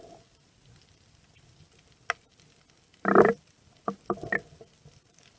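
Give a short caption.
Underwater sound heard through a camera's waterproof housing while snorkeling.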